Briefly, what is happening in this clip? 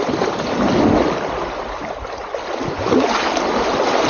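Water rushing and sloshing, swelling and easing in loudness.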